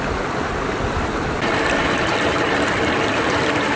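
Shallow stream water running and trickling over pebbles and gravel. About one and a half seconds in, it steps up to a louder, brighter trickle with fine splashes.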